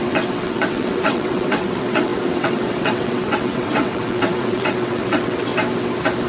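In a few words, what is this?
ticking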